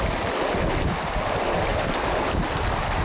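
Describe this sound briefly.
Shallow mountain stream rushing over rocks close by, a steady rush of water, with a few short low thumps.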